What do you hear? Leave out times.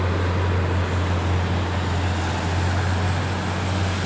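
Steady outdoor rumble of motor traffic.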